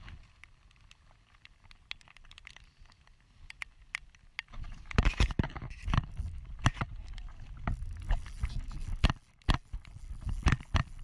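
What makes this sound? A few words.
handling noise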